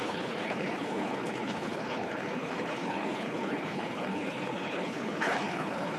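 Bitumen sound-deadening production line running: a steady machinery din with a faint constant hum. A short hiss breaks in about five seconds in.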